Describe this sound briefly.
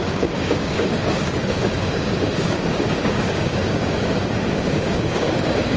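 Freight train of covered hopper cars rolling past: steady clatter and rolling noise of steel wheels on the rails, unchanging throughout.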